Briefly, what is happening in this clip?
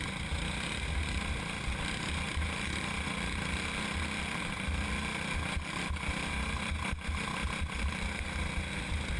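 Go-kart engine running hard at racing speed, heard from on board the kart, loud and steady.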